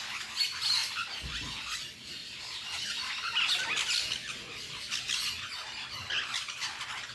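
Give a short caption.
A flock of parakeets squawking and chattering.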